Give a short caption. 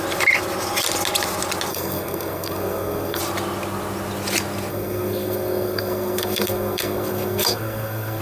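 Irregular clicks and knocks of a plastic pipe and plastic boat-hook fitting being handled and fitted together, over a steady machine drone that is the silage cutting going on behind.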